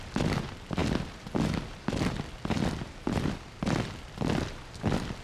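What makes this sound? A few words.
thuds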